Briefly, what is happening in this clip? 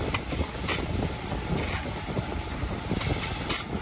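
A fire truck's engine and water pump running steadily, feeding a hose that jets water onto the pavement, with wind buffeting the microphone and a few sharp knocks.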